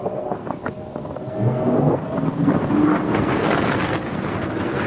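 Bass boat's outboard motor running as the boat speeds across the lake, with wind buffeting the microphone and water rushing past the hull. A steady whine sags slightly and fades about two seconds in, as a lower engine note rises and the wind noise grows louder.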